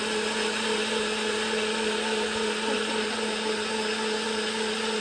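NutriBullet personal blender running steadily with a constant motor whine, puréeing tomatoes and garlic into a smooth liquid.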